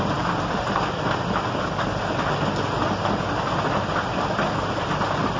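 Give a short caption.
Steady rain falling on a lawn and trees: an even hiss made of many fine drop patters, holding at one level throughout.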